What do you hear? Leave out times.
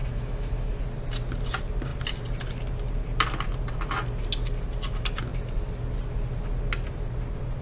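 Scattered small clicks and taps of plastic and metal parts as a laptop's motherboard and components are pressed and fitted back into its chassis.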